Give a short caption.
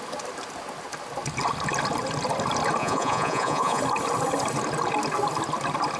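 Scuba diver breathing through a regulator underwater.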